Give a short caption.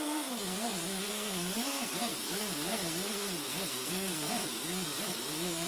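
Motor-driven cloth buffing wheel running against the fret ends and edge of a bass guitar fingerboard, its pitch wavering up and down over a steady hiss.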